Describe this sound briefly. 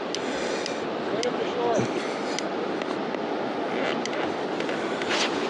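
Steady rush of river water and wind, with irregular sharp clicks from a large conventional fishing reel as a heavy fish is played on the line.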